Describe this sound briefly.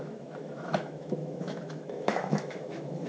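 Plastic gear-oil bottle being handled and opened: a few scattered sharp clicks and rattles from its cap and flexible pour spout, over a steady low background noise.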